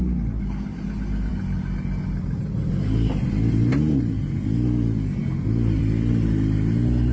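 Drift car's engine running as the car rolls off slowly, with several short throttle blips that rise and fall in pitch and a sharp click among them. The sound cuts off suddenly near the end.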